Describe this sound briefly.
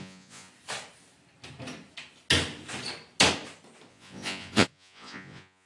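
Wooden wardrobe and kitchen cabinet doors banged shut hard, one after another.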